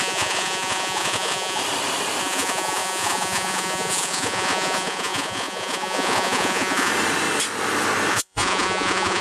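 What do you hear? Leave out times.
Heavy diesel road-resurfacing machinery, an asphalt distributor truck and a chip spreader fed by a dump truck, running loudly and steadily.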